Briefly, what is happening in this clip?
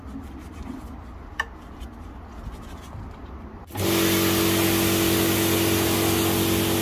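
AVA Evolution P70 electric pressure washer running and spraying: a steady motor hum under the loud hiss of the water jet.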